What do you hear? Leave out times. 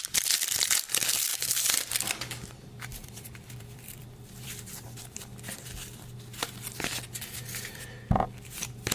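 Hockey trading cards being handled and flipped, with many short clicks and slides of card stock.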